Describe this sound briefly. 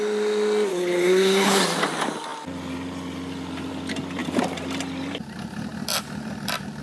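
Diesel engines of a JCB 3DX backhoe loader and farm tractors running, heard in short clips joined by abrupt cuts.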